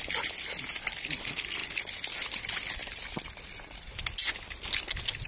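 Light rustling and scattered pattering of footsteps on wet grass, with one short sharp hiss about four seconds in.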